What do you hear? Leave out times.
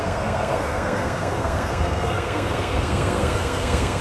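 John Deere X9 1100 combine harvesting corn with a tractor and grain cart running beside it: a steady low machinery rumble.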